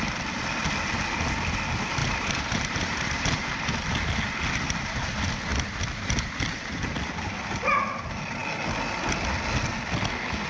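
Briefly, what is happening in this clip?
Lionel Standard Gauge model train running on three-rail tinplate track, heard from a camera riding on it: a steady, close, fluttering rumble of the electric motor, gearing and wheels on the rails.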